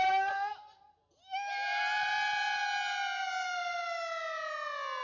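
A sinden's high sung voice holding long notes: a wavering note that breaks off about half a second in, then after a short gap a long held note that slides down in pitch near the end.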